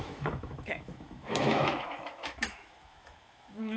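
A plastic watercolour palette and other things being moved about on a wooden tabletop: several light knocks, with a short scrape about halfway through as the palette slides across the wood.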